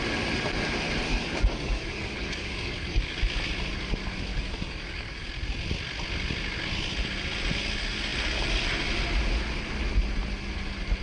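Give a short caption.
Off-road 4x4 driving over an unpaved track.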